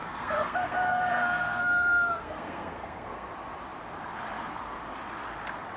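A rooster crowing once: a short rising start, then a long held note lasting about a second and a half, over steady background noise.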